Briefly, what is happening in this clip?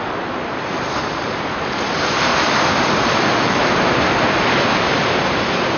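Mediterranean Sea surf washing onto a sandy beach.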